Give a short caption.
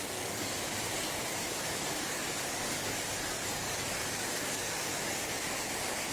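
Steady rainfall, an even, unbroken hiss of rain.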